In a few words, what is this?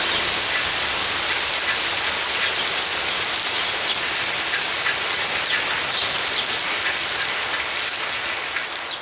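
hiss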